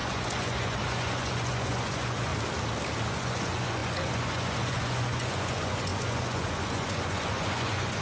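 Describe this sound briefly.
Steady rain falling, with a few sharp ticks among it.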